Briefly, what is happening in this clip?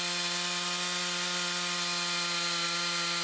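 Gas two-stroke chainsaw running at full throttle, cutting through a log with a steady high pitch.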